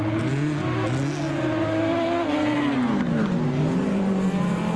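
Autocross racing car engines revving hard on a dirt track, the pitch rising and falling about once a second as the drivers work the throttle, then settling to a steadier note near the end.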